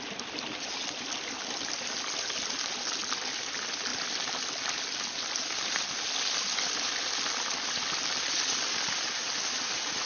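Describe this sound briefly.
Frogs deep-frying in hot oil in a wok.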